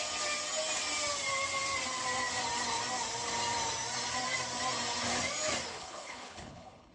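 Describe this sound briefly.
Milwaukee M18 Fuel cordless electric chainsaw cutting through a log, its motor whine sagging slightly in pitch under load.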